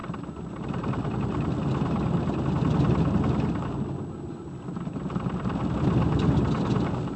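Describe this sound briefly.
2002 Chevrolet Silverado 2500HD driving on packed snow, heard inside the cab.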